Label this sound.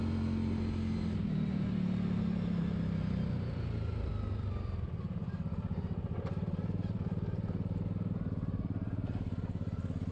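UTV engine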